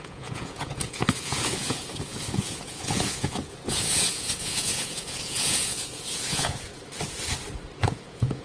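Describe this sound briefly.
Handling noise from a cardboard box and plastic toy alarm clocks.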